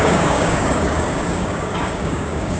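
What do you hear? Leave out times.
WAP-4 electric locomotive and the coaches behind it running past close by as the train arrives at the platform.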